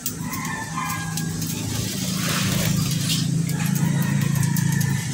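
A passing motor vehicle: a low engine rumble that swells over a few seconds and then eases off. Faint short chirps from budgerigars come over it.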